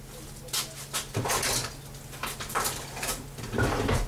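Thick honey-garlic soy sauce bubbling in a frying pan with meatballs, irregular pops and spits from the bursting bubbles, a few close together near the end.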